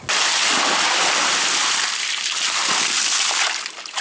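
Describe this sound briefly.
Water poured from aluminium pots, splashing onto dug earth in a muddy pit to soak it into mud.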